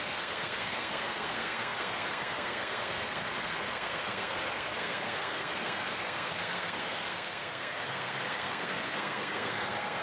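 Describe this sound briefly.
Three-rail O-gauge model freight train rolling past on its track: a steady rush and clatter of wheels on rail.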